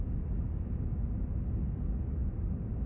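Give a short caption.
Car driving along a city road: a steady low rumble of engine and tyre noise.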